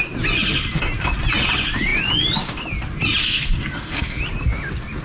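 Birds calling: short whistled chirps and glides, with a rising whistle about one and a half seconds in, over steady outdoor background noise.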